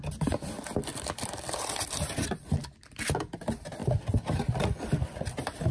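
A cardboard trading-card box being torn open and handled, with a run of irregular rustles, scrapes and small knocks as the flaps are pulled back and the wrapped packs inside are moved.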